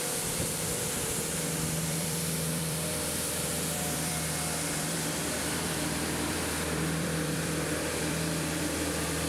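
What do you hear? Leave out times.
Elgin Pelican street sweeper running steadily, its diesel engine humming at a constant pitch under a steady high hiss.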